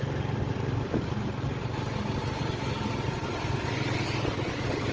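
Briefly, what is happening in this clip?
Motorcycle engine running while riding, heard from the rider's seat: a steady low engine hum under continuous road and wind rush.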